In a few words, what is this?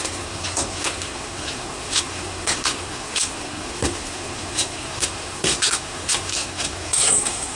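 cat toy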